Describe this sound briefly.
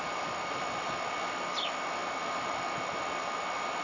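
Steady insect drone over an even hum.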